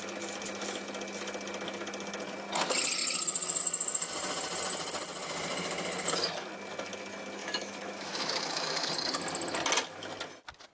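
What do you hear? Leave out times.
A bench drill press running and its bit cutting into the rusted metal of an old cast-iron sad iron, drilling out a seized screw.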